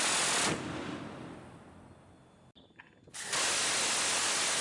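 Phalanx CIWS 20 mm six-barrel Gatling cannon firing bursts, each one continuous sound rather than separate shots. The first burst stops just under a second in and dies away over about two seconds; a second burst starts about three and a half seconds in.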